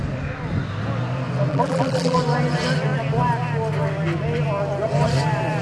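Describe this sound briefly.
Compact pickup race trucks' engines revving under hard acceleration, the pitch rising and falling over and over as they race around the track.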